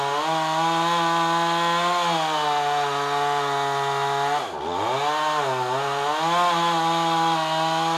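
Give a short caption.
Two-stroke chainsaw held at high revs while cutting through a thick limb, its engine note wavering as the chain bites into the wood.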